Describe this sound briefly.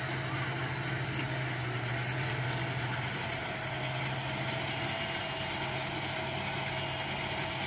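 Fendt 939 tractor's diesel engine running under steady load while it drives a round baler-wrapper through rice straw.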